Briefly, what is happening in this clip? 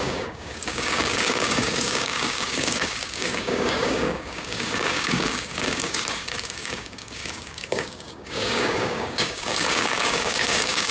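Hands squeezing and stirring a heap of crushed soap shards mixed with powder and glitter: a continuous crunching and crackling of crumbs, with a few brief pauses between handfuls.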